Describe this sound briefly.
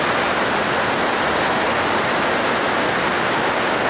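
A steady, even rushing hiss that does not change, with no distinct events.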